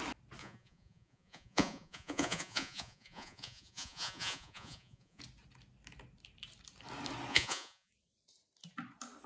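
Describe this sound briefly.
Close-up kitchen handling sounds: the plastic film and tray of a tofu pack crinkling and tearing, paper rustling, and light knocks on a plastic cutting board.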